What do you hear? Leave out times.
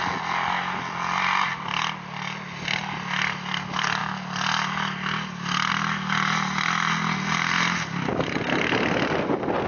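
Yamaha YFZ450 quad's single-cylinder four-stroke engine running under throttle with a steady note as it is ridden toward and past.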